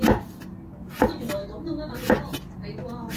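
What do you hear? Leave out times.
Cleaver chopping a long purple eggplant into chunks on a wooden chopping board.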